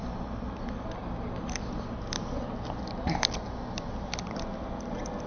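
Close-miked mouth sounds of someone tasting a dipping sauce: scattered wet clicks and lip smacks, the sharpest about three seconds in, over a faint steady low hum.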